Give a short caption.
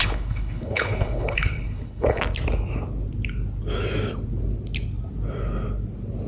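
Close-miked chewing and wet mouth sounds of a person eating soft idli soaked in sambar.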